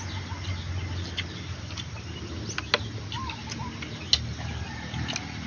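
Sharp mouth clicks and smacks of people eating with their hands, over faint short bird chirps and a steady high insect drone.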